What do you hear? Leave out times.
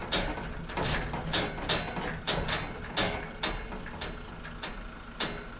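Flatbed trailer rattling and clanking as it is towed slowly over rough ground, with a steady low hum from the towing truck's engine.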